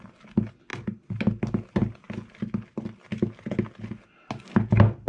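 Big metal spoon stirring dry flour and salt in a mixing bowl: uneven clicks and knocks against the bowl, several a second, with the spoon scraping through the flour.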